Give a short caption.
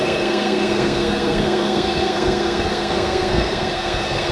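Pressure washer running steadily, its motor and pump giving a constant hum under the hiss of the water jet blasting mud off stone paving.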